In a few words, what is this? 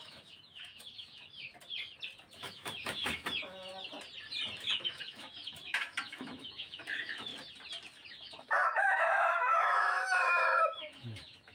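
rooster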